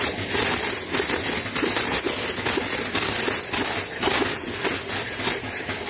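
A steady stream of fluid pouring from a lube truck's coolant hose nozzle into a bucket of foaming liquid, splashing.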